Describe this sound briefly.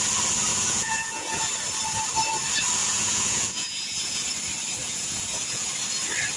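Sawmill band saw running and ripping a log lengthwise into boards.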